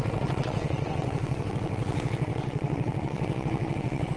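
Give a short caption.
Honda Shadow 125's small V-twin engine running at low revs with an even pulse as the bike rolls slowly over cobbles and stops.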